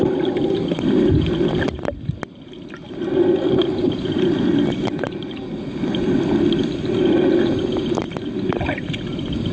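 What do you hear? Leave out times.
Muffled underwater water noise.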